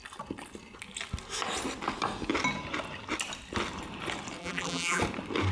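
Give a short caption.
People eating a meal: chopsticks and spoons clinking and scraping on ceramic bowls and plates, mixed with chewing.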